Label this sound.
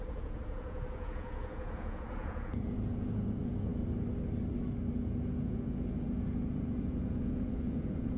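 bus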